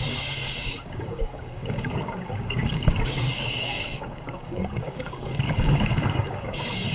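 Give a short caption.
Scuba diver breathing through a regulator underwater.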